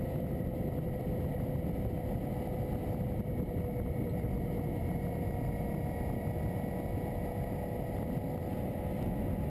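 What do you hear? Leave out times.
Wind buffeting the microphone of a motorcycle-mounted action camera while a Suzuki V-Strom cruises at a steady speed. Its engine makes a steady drone under the rushing wind noise.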